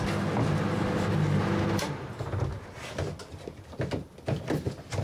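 Panasonic microwave oven running with its steady transformer hum, switched off about two seconds in with a sharp click. Scattered irregular clicks and crackles follow from the burning bulbs and plastic still flaming inside.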